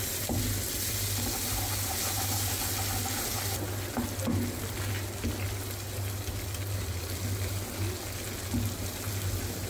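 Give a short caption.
Wooden spoon stirring and scraping thick kuymak (cornmeal, butter and melting string cheese) around a nonstick frying pan, with a low sizzle from the pan. This is the stage where the cheese is being stirred in until it melts.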